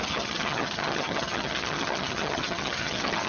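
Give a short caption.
Heavy rain from a tornado-warned thunderstorm pelting steadily against a vehicle.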